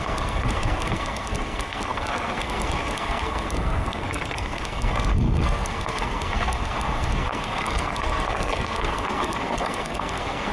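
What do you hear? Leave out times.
Mountain bike rolling over a loose dirt and gravel trail: tyres crunching on gravel and the bike rattling over the rough surface, with wind noise.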